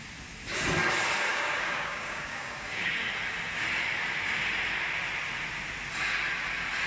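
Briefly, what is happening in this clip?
A steady hiss that swells and fades.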